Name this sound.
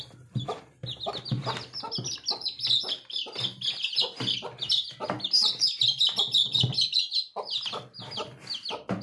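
chicken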